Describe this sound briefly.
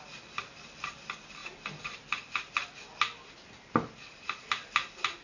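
A paintbrush stirring paint in a well of a plastic stacking palette, mixing blue and yellow into green: faint, quick, irregular clicks as the brush knocks against the plastic.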